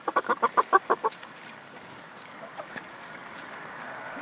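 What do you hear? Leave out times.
Hens clucking as they forage.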